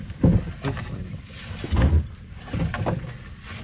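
Gill net being hauled by hand over the side of a small wooden outrigger boat, with two loud low thumps about half a second and two seconds in and a few lighter knocks after.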